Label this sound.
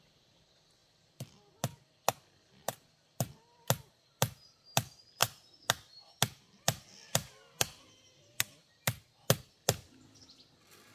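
chopping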